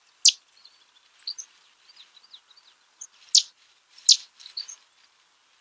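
Sedge wren calling: three short, sharp, dry call notes, one about half a second in and two close together past the middle, with faint high chirps between them.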